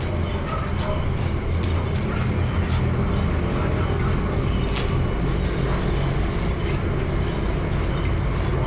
Vietnam, Ha Tinh 02/2005 rec. by Cedric Peyronnet
Hà Tĩnh, Vietnam